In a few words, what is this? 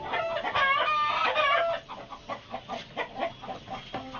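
chicken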